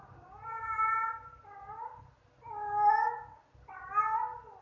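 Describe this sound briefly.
A domestic cat meowing.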